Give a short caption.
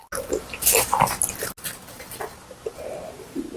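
Close-miked mukbang chewing of a mouthful of rice and side dishes: quick, irregular wet crunching and mouth clicks.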